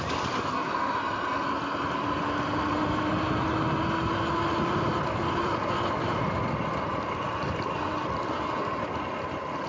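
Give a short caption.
Sur-Ron X electric dirt bike riding over grass.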